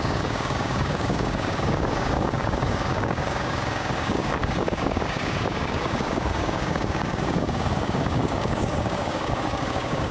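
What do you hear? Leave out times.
Motorcycle engine running as the bike rides through city traffic, its pitch rising and falling, under a steady rush of wind and road noise.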